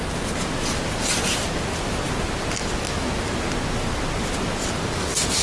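A yarn needle and thread being drawn through crocheted stitches while sewing a hole closed: a few brief, faint rustles and scratches, the loudest about a second in and near the end, over a steady hiss.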